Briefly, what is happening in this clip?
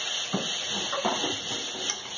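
Raw rice frying in oil in a cooking pot, a steady sizzle, while a spoon stirs it and scrapes and knocks against the pot.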